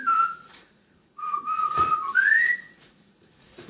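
A person whistling a tune in clear single notes: a short falling run of notes, a brief pause, then a long held note that glides up at the end. One sharp knock, like an item set down, comes about two seconds in.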